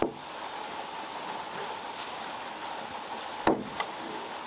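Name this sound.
wood chopping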